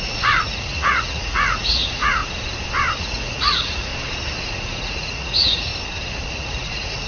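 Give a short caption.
Nature ambience of a steady, high cricket trill over a low rumble.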